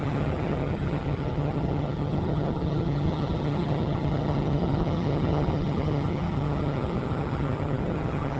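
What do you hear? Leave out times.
Wind buffeting the microphone over ocean surf breaking and washing across a rock ledge: a steady rushing noise, heaviest in the low end.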